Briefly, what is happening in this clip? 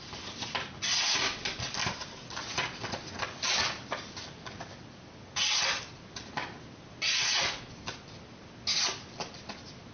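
A freshly sharpened Gerber folding knife slicing through a sheet of printer paper.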